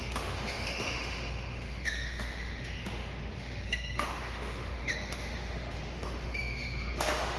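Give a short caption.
Badminton rally.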